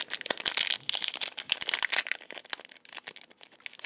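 Foil wrapper of a Pokémon Base Set booster pack crinkling as hands work it open, a dense crackle that thins out toward the end.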